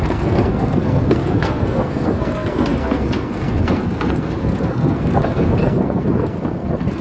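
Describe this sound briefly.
Narrow-gauge train hauled by a Decauville 0-4-0 steam locomotive running along the line, heard from aboard: the wheels clatter over the rail joints under the engine's steady running noise.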